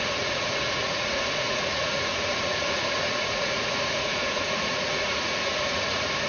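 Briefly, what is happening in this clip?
Milling machine running steadily, a constant motor hum with a few high whining tones over a noise hiss.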